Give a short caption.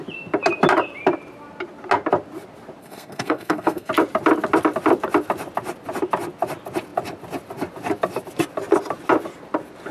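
A long screwdriver working out the screws that hold a hot-tub pump in its plastic housing.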